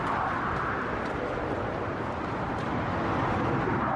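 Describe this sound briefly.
Highway traffic.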